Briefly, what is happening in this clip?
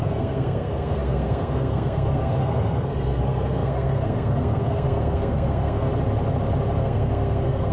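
Caterpillar C9 diesel engine of an articulated Neoplan AN459 transit bus, heard from on board.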